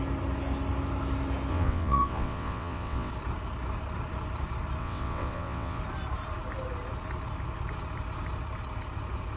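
Flatbed tow truck's engine and hydraulics running under load with a steady hum as a car is pulled up the tilted bed. The hum cuts off about one and a half seconds in with a single clunk, and the truck's engine goes on idling.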